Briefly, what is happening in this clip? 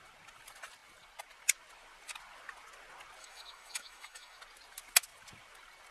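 Dry brush and dead branches crackling and snapping as they are pulled, broken and trodden on.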